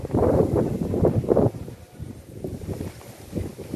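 Wind buffeting the microphone, a rough low rumble that is strong for the first second and a half and then eases to a weaker flutter.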